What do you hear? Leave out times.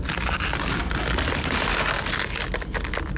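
Plastic packaging and bags crinkling and rustling as dumpster contents are rummaged through.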